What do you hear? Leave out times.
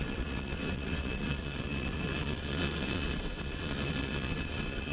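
Airliner engines heard from inside the cabin during a ground roll on the runway.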